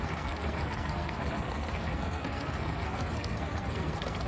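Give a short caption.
Steady hiss and patter of water spray from a pole-and-line fishing boat's sprinkler jets, which play over the sea to mimic a baitfish school, over the fishing boat's engine running steadily.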